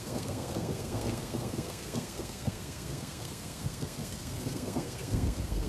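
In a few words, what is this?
thunderstorm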